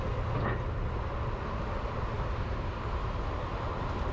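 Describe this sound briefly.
Steady rolling road noise and wind rush from riding a small electric vehicle along the street, with a faint whine that drifts slightly in pitch.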